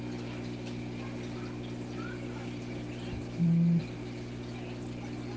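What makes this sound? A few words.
air pump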